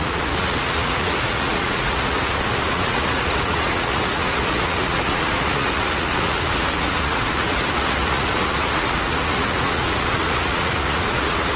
Kiauliupys, Lithuania, wind
Strong wind at sand quarry. Google maps are slightly outdated, so it not show today's sand quarry territory...Because od really strong wind I was forced to hide my micro Ushi mics under the rooths of fallen tree.
Utenos apskritis, Lietuva, September 2021